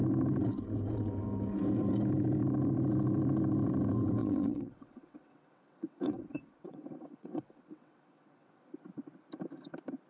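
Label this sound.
drill press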